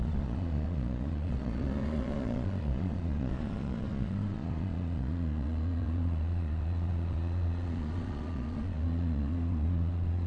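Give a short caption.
Triumph Tiger 850 Sport's three-cylinder engine, heard from on board while riding: it rises and falls in pitch several times as the bike accelerates, shifts gear and eases off, with wind and road noise underneath.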